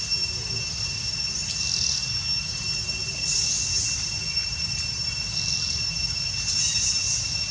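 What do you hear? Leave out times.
Insects droning outdoors.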